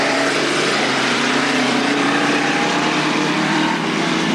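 Speedway race car engines heard at a distance as they lap a dirt track, a steady engine drone over a constant hiss.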